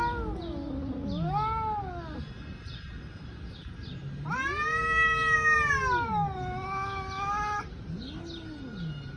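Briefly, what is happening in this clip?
Two cats in a standoff caterwauling at each other.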